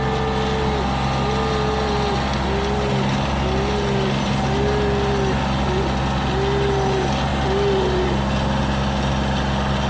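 Kioti CK2510 compact tractor's three-cylinder diesel engine running steadily while its front-loader bucket digs into soil. A short higher whine rises and falls over it, repeating about once a second.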